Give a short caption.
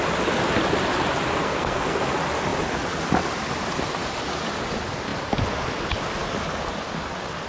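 Small gas canister stove burning under a pot, a steady hiss.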